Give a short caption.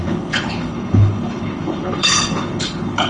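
Cutlery and ceramic tableware clinking and tapping at a meal.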